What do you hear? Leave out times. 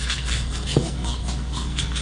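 Three toothbrushes scrubbed against teeth in a performed trio, a dense run of rapid scratchy bristle strokes. The brushing is pitched, shaped by each player's mouth into high, medium and low tones.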